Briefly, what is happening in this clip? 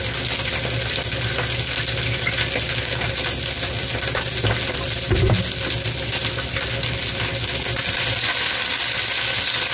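Food sizzling as it fries in a pan, with scattered knocks and clicks of a spatula.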